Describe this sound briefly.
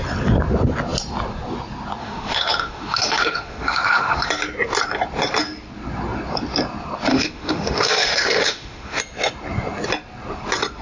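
Metal clinks and clicks of the stainless-steel fittings on a Soxhlet extraction column as the condenser is fitted and tightened onto it with its seals.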